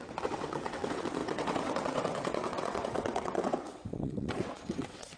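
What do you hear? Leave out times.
Skateboard wheels rolling over rough concrete paving, a fast clattering rattle that grows louder as the board approaches.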